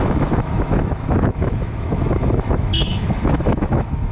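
Motorcycle running on the move, with wind rushing over the microphone. A brief high tone sounds about three seconds in.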